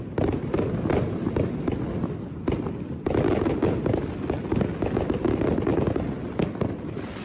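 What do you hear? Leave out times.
Many fireworks and firecrackers going off all around.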